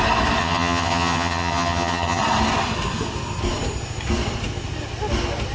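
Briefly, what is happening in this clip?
LNER A3 Pacific steam locomotive 60103 Flying Scotsman running slowly into the station and drawing up alongside the platform.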